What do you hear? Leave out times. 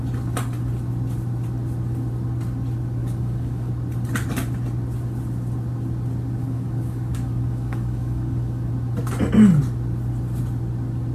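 Steady low electrical hum in a small room, with a few soft clicks from oracle cards being handled and laid out.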